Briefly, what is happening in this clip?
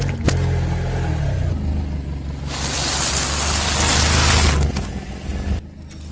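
A car tyre slowly rolling over and crushing objects one after another, including an aerosol deodorant can that bursts and sprays with long hisses. Sharp cracks and snaps come as things give way. The car's engine runs low underneath.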